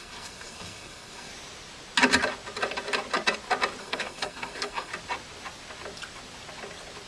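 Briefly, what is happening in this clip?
A 6 mm nut driver working a subchassis spring-mount nut on a Thorens TD-125 turntable: a single light click.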